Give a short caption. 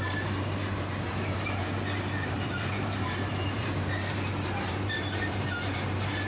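Heavy machinery running steadily: a low, even drone with scattered short metallic squeaks and clicks over it.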